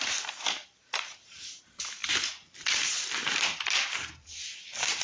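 Paper pages of a printed exam booklet being handled and turned: a series of irregular crinkling rustles.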